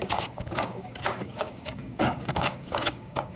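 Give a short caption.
Chef's knife chopping a peeled raw sweet potato on a cutting board.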